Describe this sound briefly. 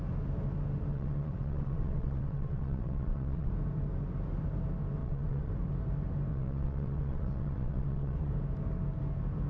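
Tugboat's diesel engines running steadily under load while it works close astern of a departing ship, a loud, unbroken deep drone with a steady low hum.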